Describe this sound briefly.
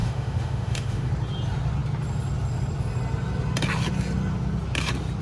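Steady low rumble of nearby road traffic, with four sharp metallic clinks of serving ladles against steel pots.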